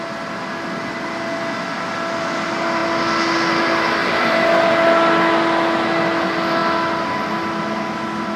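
A steady mechanical hum with several held pitches. It swells louder toward the middle and eases off again near the end.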